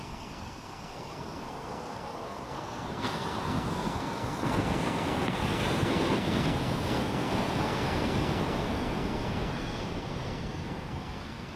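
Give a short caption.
Pacific Ocean surf on a sandy beach.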